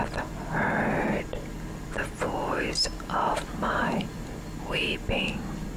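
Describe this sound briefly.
Close, quiet whispered speech in short phrases, with small clicks between them.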